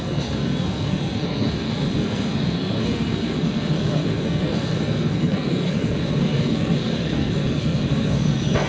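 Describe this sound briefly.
Steady running rumble heard inside a carriage of an electric airport express train.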